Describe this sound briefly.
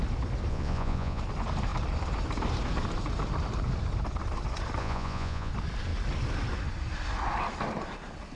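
Wind buffeting the microphone of a downhill mountain bike's mounted camera at speed, with the tyres crunching over dry dirt and loose rocks and the bike rattling and clattering over the rough ground.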